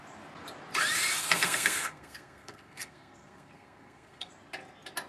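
Cordless drill/driver backing screws out of a tanning bed's aluminum frame in two bursts of about a second each. The motor's whine rises as it spins up at the start of each burst, and a few faint clicks fall between the bursts.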